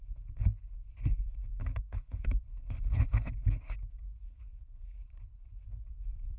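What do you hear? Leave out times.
Low rumble of wind and handling on a handheld GoPro's microphone.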